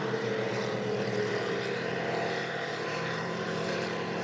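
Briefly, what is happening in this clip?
High-powered race boat engines running at full speed.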